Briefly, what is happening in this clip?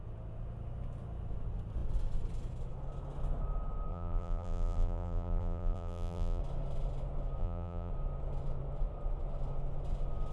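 Volvo B9TL double-decker bus's 9-litre six-cylinder diesel running under way, heard from inside the passenger saloon.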